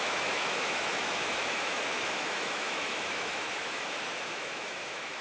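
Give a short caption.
Quadcopter drone's propellers whining loudly, several high tones over a rushing hiss.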